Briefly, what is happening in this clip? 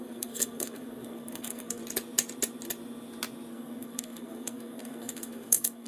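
Light metal clinks and taps as the top plate of a small outboard's recoil starter is seated on its housing and its screws are started by hand.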